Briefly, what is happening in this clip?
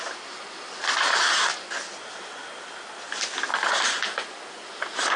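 Bible pages being turned while a verse is looked up: a few short paper rustles and soft clicks, scattered and faint.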